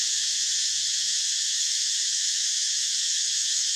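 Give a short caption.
Loud, steady, high-pitched drone of a forest insect chorus, unbroken throughout.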